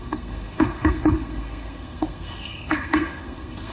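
Chalk tapping and scraping on a blackboard as letters are written: about seven short sharp taps, several in quick pairs.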